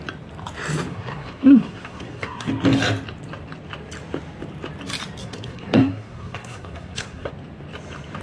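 A metal fork and knife clink and scrape against a black metal baking tray while cutting up a fried egg and enoki mushroom omelette. There are a handful of separate clinks and scrapes, and the loudest, a little under one and a half seconds in, rings briefly.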